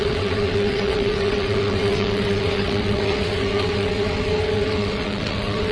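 Asphalt paver running steadily while a dump truck feeds it asphalt: a continuous engine drone with a held, steady tone over it.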